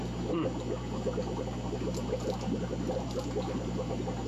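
Aquarium water trickling and bubbling steadily, a dense patter of small splashes over a low steady hum from the tank's running equipment.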